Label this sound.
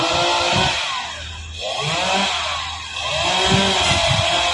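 chainsaw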